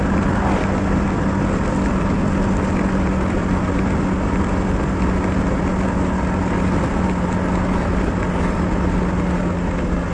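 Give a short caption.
Motorcycle engine running at a steady cruise over a constant rush of wind and road noise.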